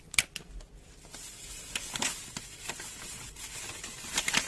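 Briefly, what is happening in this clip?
A plastic packet of custard powder crinkling and being torn open. A few light clicks come first.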